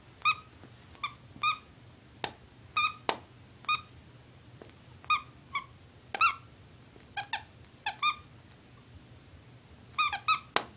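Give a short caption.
Squeaker inside a plush ladybug dog toy squeaking over and over as a Shih Tzu bites and chews it.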